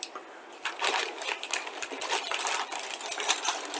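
Clear plastic bag holding a plastic model kit's sprues crinkling and rustling as it is picked up and handled, with the parts shifting inside. It starts about a second in as a dense, crackly rustle.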